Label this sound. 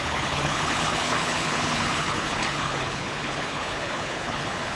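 fire truck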